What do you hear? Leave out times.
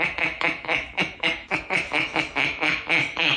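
An African grey parrot imitating a human laugh.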